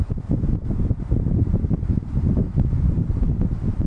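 Wind buffeting the microphone: a loud, uneven low rumble that rises and falls.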